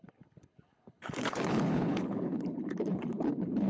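Light knocks of a phone being handled. About a second in, a loud, continuous rushing of water churning against the phone's microphone takes over, heavy and overloading, as the phone is dipped into or splashed by the water.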